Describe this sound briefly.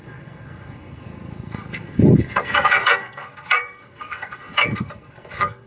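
Metal parts of a McCormick-Deering 10-inch Type D feed grinder being handled by hand.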